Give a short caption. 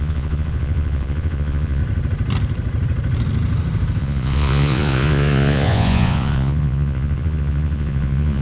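Quad bike engine idling steadily close by.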